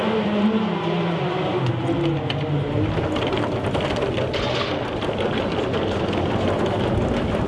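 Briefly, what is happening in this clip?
Engines of a moored passenger ferry running with a steady hum that drifts slightly in pitch.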